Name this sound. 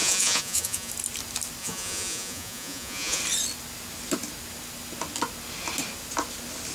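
fly-tying tools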